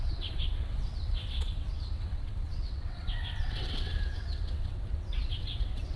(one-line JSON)
{"title": "天福村, Hsiao Liouciou Island - Small village", "date": "2014-11-02 08:20:00", "description": "Small village, Birds singing, Ducks and geese, Chicken sounds", "latitude": "22.33", "longitude": "120.36", "altitude": "37", "timezone": "Asia/Taipei"}